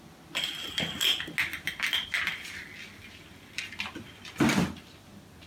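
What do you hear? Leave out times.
Bottle cap clattering and skittering across a hard floor as a cat bats at it.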